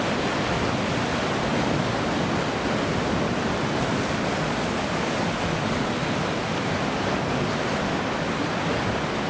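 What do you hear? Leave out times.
Sea waves breaking and churning among coastal rocks: a loud, steady rush of surf with no pause between breakers.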